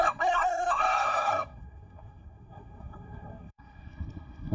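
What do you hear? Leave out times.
Roosters crowing.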